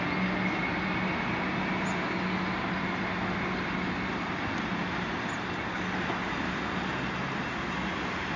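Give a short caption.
Comeng electric multiple unit train pulling away from the platform: a steady hum with rolling noise that slowly fades.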